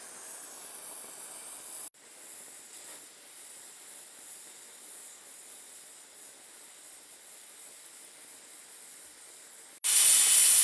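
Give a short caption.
Oxy-fuel cutting torch on a pipe beveler hissing steadily as it cuts a bevel through steel pipe.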